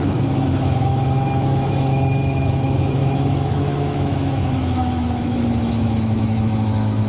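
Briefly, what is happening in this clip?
Snowmobile engine running steadily as it rides over snow.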